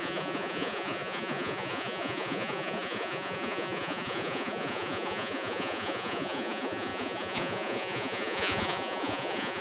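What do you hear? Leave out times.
Steady rush of flowing stream water.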